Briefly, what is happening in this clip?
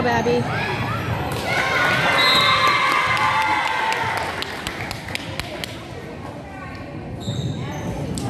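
A volleyball rally in a gym: the ball is struck sharply several times, with players and spectators calling out and cheering between the hits, echoing in the hall.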